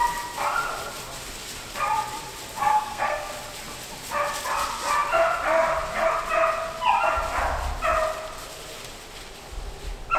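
A pack of hunting beagles baying, many short overlapping cries from several dogs, as they run a rabbit's scent trail. The cries pause briefly near the end, then start again.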